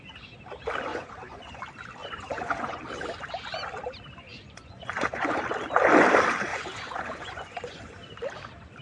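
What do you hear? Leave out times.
A person bathing in a shallow river pool, splashing and sloshing the water as he surfaces and moves about.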